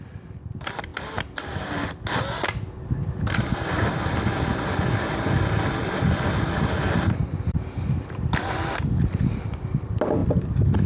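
DeWalt cordless drill with a twist bit countersinking a screw hole in a drawer front: a few short pulls of the trigger, then the motor runs steadily for about four seconds. Clicks and knocks follow as the drill is set down and the board handled.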